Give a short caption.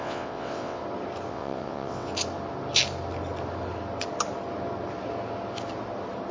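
A few sharp clicks and crinkles of a small plastic jelly pouch being handled and opened.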